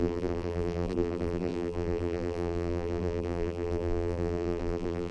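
Steady rush of fast, high creek water running over rocks and riffles.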